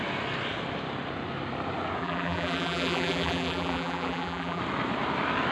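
Steady wind and road noise from riding a bicycle along a highway, with the low engine drone of passing traffic swelling about halfway through.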